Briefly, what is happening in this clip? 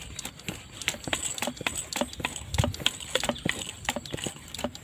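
A hand-held homemade tube-and-rod animal caller worked by hand, giving rapid irregular clicks mixed with short squeaky chirps, over a steady high insect drone.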